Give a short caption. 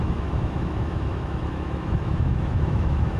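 Motorbike riding at road speed: engine and road noise under a heavy, irregular rumble of wind buffeting the microphone.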